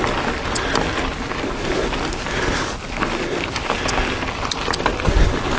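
Mountain bike riding a dirt trail: a steady rush of tyre and trail noise with frequent sharp clicks and rattles from the bike, and a brief low rumble about four and a half seconds in.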